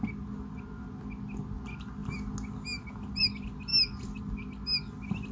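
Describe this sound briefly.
Hours-old quail chicks peeping: many short, high cheeps.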